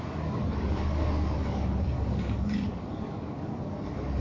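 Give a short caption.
Engine rumble and road noise of a moving vehicle heard from inside it, with city traffic around.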